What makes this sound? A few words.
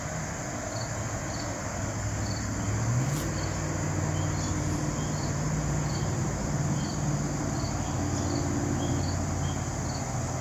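cricket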